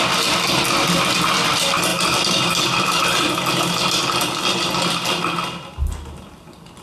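Ice cubes clinking and rattling against a beaker as ice water is stirred with a thermometer probe. The stirring stops about five and a half seconds in, leaving a single faint click near the end.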